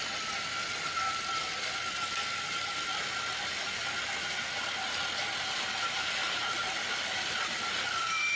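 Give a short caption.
Small motor running with a steady, slightly wavering whine.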